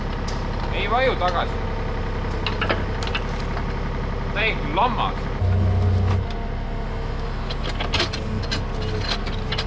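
Yanmar mini excavator's diesel engine running steadily with its hydraulics working as the bucket pushes and lifts a rotten log; the engine loads up and deepens for about a second around six seconds in. Two short squeaky glides, about one second and five seconds in.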